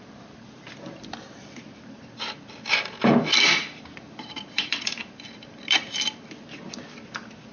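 Small steel parts clicking, clanking and scraping inside a Type 81 rifle receiver as a scribe works the hammer loose and the hammer and its coiled wire spring are lifted out. A harsh scrape about three seconds in is the loudest, with a scatter of lighter clicks over the next few seconds.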